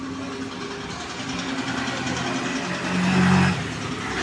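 A motor vehicle's engine running with a steady low hum, growing louder for about a second near the three-second mark.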